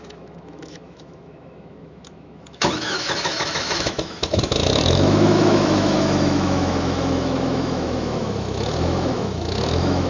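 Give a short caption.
The petrol engine of a Bandit Intimidator 12XPC drum chipper being started.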